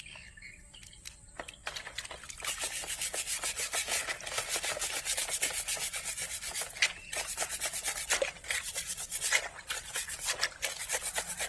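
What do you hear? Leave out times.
Stiff plastic scrub brush scrubbing a raw crab's shell in a basin of water.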